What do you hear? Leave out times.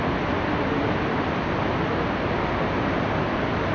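Steady, loud rush of Niagara Falls' water pouring over the crest, a dense unbroken noise that never lets up.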